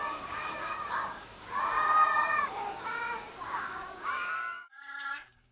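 A crowd of children chattering and calling out together, many high voices overlapping, with one longer held call about one and a half seconds in. The voices cut off abruptly about four and a half seconds in.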